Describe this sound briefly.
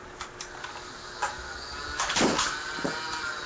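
Battery-powered flywheel motors of a clip-modded Nerf Barricade blaster running, with scattered sharp clicks and knocks as darts are shot and the blaster is handled.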